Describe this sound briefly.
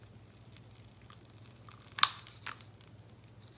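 Paper crinkling and crackling as the edge of glued decoupage paper is burned with a utility lighter flame.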